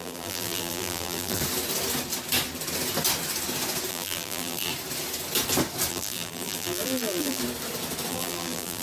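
Lego combat robots clashing in the arena: a run of sharp plastic knocks and clatters, roughly one a second, over a steady low hum. About six and a half seconds in comes a short rising-and-falling vocal sound.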